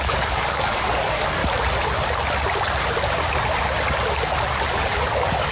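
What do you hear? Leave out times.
A small creek babbling steadily, with soft rain falling and scattered fine ticks of drops.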